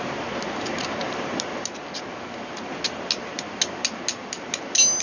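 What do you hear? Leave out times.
Hand-forged steel striker, made from an old file, struck against a flint held in the hand.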